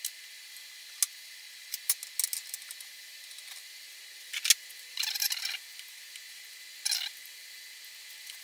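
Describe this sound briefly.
Old soft plastic fishing worms being cut up into small pieces: scattered small clicks and snips.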